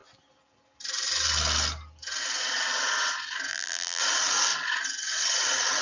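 A quarter-inch gouge cutting into a wooden staircase spindle turning on a wood lathe, taking shavings as it tapers the work down. The cut starts about a second in, breaks off briefly around two seconds, then runs on steadily.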